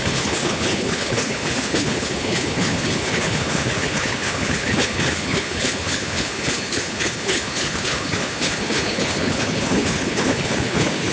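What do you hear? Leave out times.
Rack-sided freight cars loaded with railroad ties rolling steadily past at close range, wheels clacking rhythmically over the rail joints.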